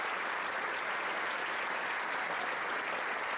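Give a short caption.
Audience and band applauding.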